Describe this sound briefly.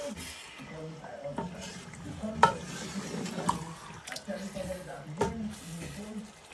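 A spoon stirring soup in a metal pot: liquid sloshing, with scattered clicks of the spoon against the pot.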